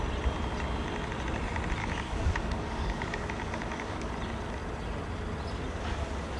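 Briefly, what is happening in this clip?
Intercity train worked by an E402B electric locomotive with a pilot car, pulling out and running along the track: a steady rumble of wheels and rolling stock.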